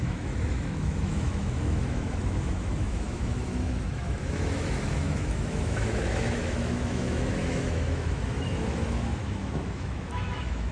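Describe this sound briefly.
City street traffic rumbling steadily.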